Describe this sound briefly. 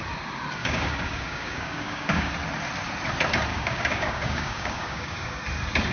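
Heil front-loading refuse truck running as it moves along the street.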